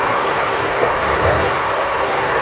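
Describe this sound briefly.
Honda four-cylinder petrol engine running steadily at a fast idle of about 2,000 rpm, with engine bay cleaning compound in its sump instead of motor oil and the oil pressure warning light on: low oil pressure.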